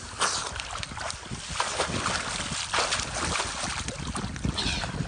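Pond water splashing and sloshing as a swimmer reaches the concrete edge and grips it, with wind rumbling on the microphone.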